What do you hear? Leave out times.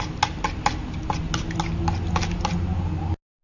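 A metal spoon stirring ink berry leaf paste thinned with water in a glass bowl, clinking rapidly and regularly against the glass as the liquid sloshes.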